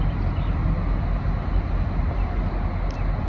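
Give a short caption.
Steady low rumble and hum around a standing SBB Re 420 electric locomotive.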